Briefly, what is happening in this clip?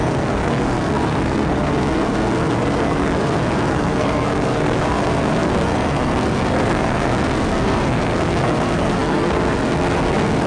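Lotus Evora's V6 pulling hard in a high gear, heard inside the cabin over heavy wind and road noise. It is loud and steady, and its pitch climbs slowly as the car gains speed at well over 200 km/h.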